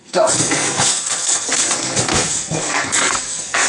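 A shouted "Go", then a rapid jumble of clatters, knocks and rustling as kitchen utensils, jars and bread packaging are grabbed and handled in a hurry.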